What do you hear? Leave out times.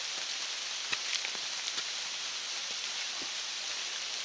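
Steady rain falling in a forest, an even hiss, with occasional sharp taps scattered through it.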